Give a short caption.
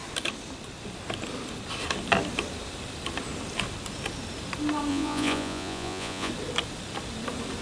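Scattered small clicks and taps of fingers pushing rubber bands down over the pegs of a plastic bracelet loom, irregular throughout.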